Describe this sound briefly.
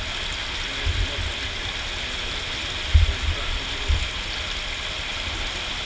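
Indoor swimming pool ambience: a steady watery hiss of water running in the pool's overflow gutter.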